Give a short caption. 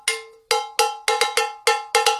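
Cowbell sample played solo in a quick, syncopated repeating pattern. Each hit is a sharp metallic clank with a short ringing decay.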